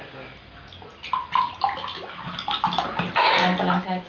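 Water pouring from a plastic bottle into a plastic bowl, splashing and gurgling in short spurts. A voice briefly near the end.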